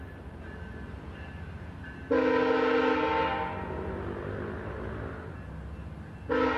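Air horn of a departing passenger train's GE P42DC diesel locomotive, sounding one chord blast about one and a half seconds in that fades slowly afterwards, then a second blast starting near the end. Under it runs the steady rumble of the passenger cars rolling away.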